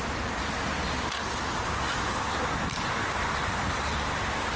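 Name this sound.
ambient noise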